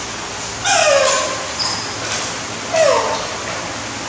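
Baby macaque giving two short calls that fall in pitch, about two seconds apart. These are complaining calls from a young monkey waiting impatiently to be fed.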